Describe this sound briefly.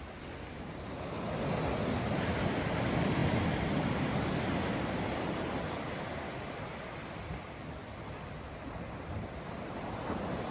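Ocean surf from large waves at high tide breaking and washing up the shore.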